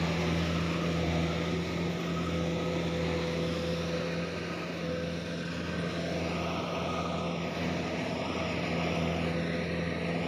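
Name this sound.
combine harvester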